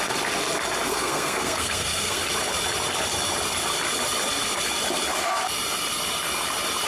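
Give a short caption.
Pot of fish curry broth with potatoes boiling, bubbling and hissing steadily with many small crackles.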